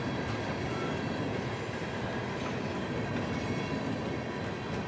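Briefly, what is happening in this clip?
Loaded covered hopper cars of a freight train rolling past, their steel wheels running on the rails in a steady rumble.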